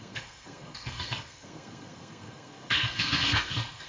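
Computer keyboard keystrokes in short bursts of rapid clicks, the longest and loudest burst about three seconds in.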